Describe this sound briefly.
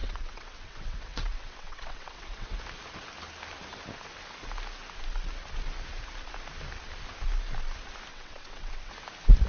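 Steady rain falling.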